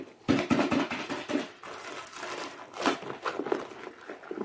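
Diamond painting canvas and its clear plastic film crinkling and rustling as it is rolled back the other way by hand, with louder crackles about half a second in and again near three seconds.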